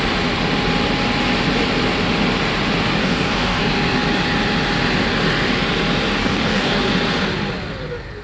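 3D-printed radial fan impeller driven by an electric motor at 12 V, about 3,500 rpm, running with a steady rush of air and a thin whine. About seven and a half seconds in, the power is cut and it spins down, the whine falling in pitch as the air noise dies away.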